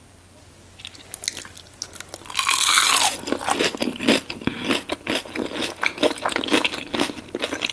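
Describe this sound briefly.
Close-miked biting and crunchy chewing of fried tater tots in sauce.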